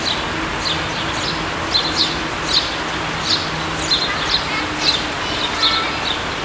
stuttgart, entrance kunstverein
in front of the entrance of the stuttgart kunstverein